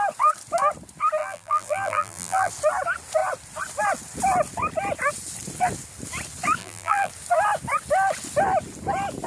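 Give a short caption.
Beagle hounds giving tongue on a scent trail.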